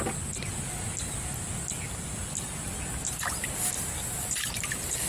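Splashing in shallow muddy canal water: a few faint splashes, then a loud burst of splashing near the end as a fish is hooked and pulled up on a bamboo rod's line.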